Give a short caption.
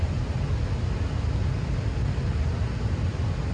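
Steady rushing of water pouring through the dam, a constant low-heavy roar with no breaks.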